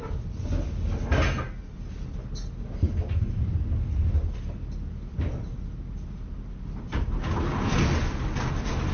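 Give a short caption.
DIY steel gantry crane rolling on its casters across a concrete garage floor, a low rumble with a few clunks.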